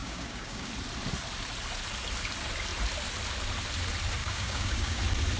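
Small woodland stream rushing over rocks and a little waterfall: a steady hiss of running water. A low rumble underneath grows stronger in the second half.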